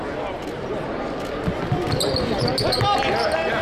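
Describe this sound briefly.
A basketball bouncing on a hardwood court.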